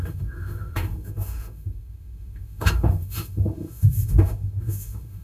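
Hand screwdriver driving screws into a clothes dryer's lint-trap housing, with several clicks and knocks of the metal and plastic parts being handled.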